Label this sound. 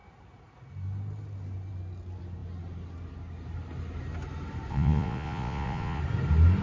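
fire engine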